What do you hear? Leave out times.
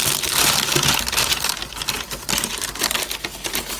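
Clear plastic packaging bags crinkling and rustling in two long spells while hair claw clips are handled and unwrapped, with a few sharp clicks in between.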